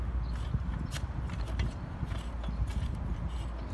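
Irregular light metallic clicks and scrapes from the sections of a BQ double-tube core barrel being turned by hand at a threaded joint, over a steady low rumble.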